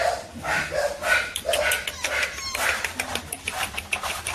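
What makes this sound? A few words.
dog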